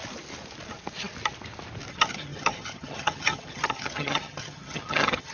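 Horses being ridden: short knocks and squeaks come in a steady rhythm about twice a second, in time with the strides, with wind on the microphone beneath.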